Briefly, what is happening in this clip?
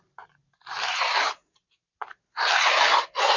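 Carbide-tipped scoring tool scraping through freshly applied textured microcement along a straight edge.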